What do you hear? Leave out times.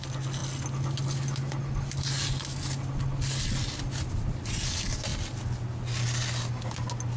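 Paper tape being handled and wrapped around a foam post by hand.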